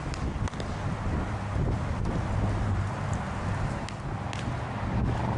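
Wind buffeting the microphone with a low rumble, broken by a handful of short sharp cracks from baseball infield practice: ball off the bat and into a glove.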